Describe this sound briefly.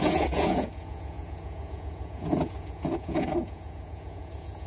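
Adhesive plastic protective film being peeled off car floor carpet: crackling, tearing and rustling in uneven stretches.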